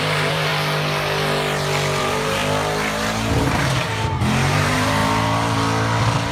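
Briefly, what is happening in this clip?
Burnout car's engine revving hard as its rear tyres spin on the pad, with a loud hiss and screech of tyre noise.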